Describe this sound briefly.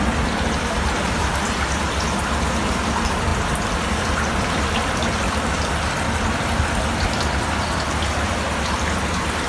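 Water spraying from a pipe along the edge of a catfish egg-hatching tank, falling onto the tank's water in a steady, even splashing.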